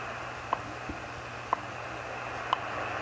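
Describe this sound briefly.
WWV time and frequency standard station received on 15 MHz through a Heathkit SB-310 shortwave receiver.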